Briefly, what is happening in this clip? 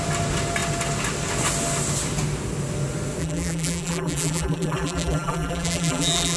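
Automatic two-piece corrugated folder gluer running.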